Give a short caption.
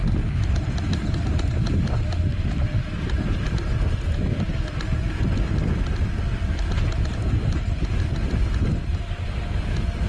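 Small off-road vehicle running steadily along a rough grass track, with wind buffeting the microphone and a faint steady whine from the drivetrain.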